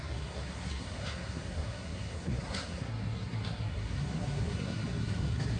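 Steady low hum of workshop machinery, with a few light metallic clicks and one sharper knock about two seconds in as the finned aluminium drive face is handled and turned by hand on the crankshaft's repaired spline.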